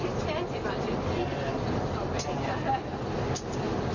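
Small diesel shunting locomotive's engine running steadily as it travels along the line, heard from inside the cab, with a few short knocks.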